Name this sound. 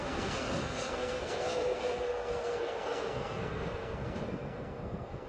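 jet airliner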